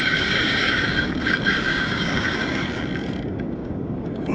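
Wind on the microphone and water noise, with a steady high whine from a spinning reel under the load of a big Spanish mackerel; the whine stops about three and a half seconds in.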